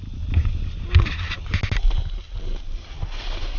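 Low rumble of wind and handling on an action camera's microphone, with several knocks and scrapes and a short hiss about three seconds in.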